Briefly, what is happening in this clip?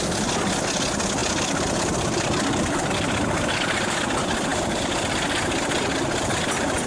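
Steady running noise of a moving diesel-hauled train heard from an open carriage window: the Class 26 locomotive's Sulzer six-cylinder diesel engine working ahead, mixed with wind rush past the microphone and wheels on the rails.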